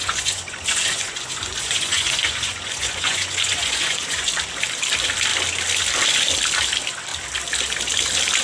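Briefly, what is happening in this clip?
Water trickling from the open end of a PVC pipe onto wet ground, splashing unevenly as hands wash a cloth baby diaper in the flow.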